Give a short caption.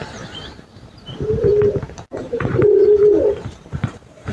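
Pigeons cooing over and over in low phrases, with small birds chirping and trilling high above them now and then. A few sharp clicks cut in.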